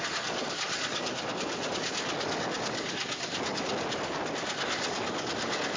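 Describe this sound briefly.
Passenger train coaches running steadily at speed, wheels clattering over the rail joints, heard from an open coach door.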